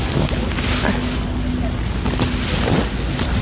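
A steady, low engine hum from a distant motor. Over it come a few short, sharp snaps and rustles as hands work in the trellised vines, picking.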